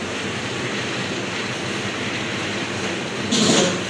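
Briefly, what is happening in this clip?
Large-format outdoor banner printer with KM512i print heads running a print: a steady mechanical hum and hiss from the machine.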